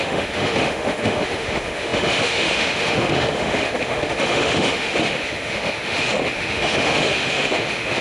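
Wind buffeting the microphone of a camera on a moving road bicycle, mixed with tyre and road noise from riding on asphalt, swelling and falling unevenly.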